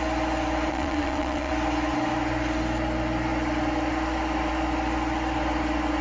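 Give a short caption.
Simulated CNC lathe spindle and cutting sound from a lathe simulator app: a steady machine hum and hiss.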